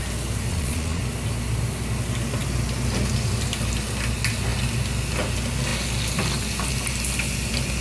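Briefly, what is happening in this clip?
Chicken pieces sizzling steadily in hot oil in a pan, the gas just turned off, with a metal spoon scraping and clinking against the pan as the fried chicken is lifted out.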